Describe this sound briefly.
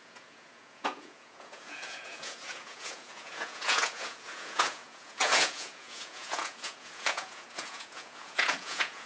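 Packing paper rustling and a cardboard shipping box being handled while a shovel kit is unpacked, full of irregular crinkles, clicks and knocks.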